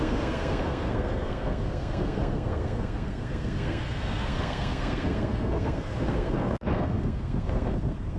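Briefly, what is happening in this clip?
Heavy wind buffeting on the camera microphone while riding pillion on a moving motorbike, with road and engine noise underneath.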